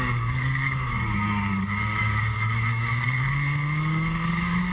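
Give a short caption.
Rotax Max Junior 125cc single-cylinder two-stroke kart engine at racing speed.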